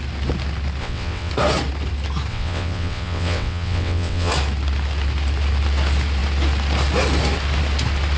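Steady heavy rain falling, with a low hum underneath and a few short sharp knocks about one and a half and four and a half seconds in.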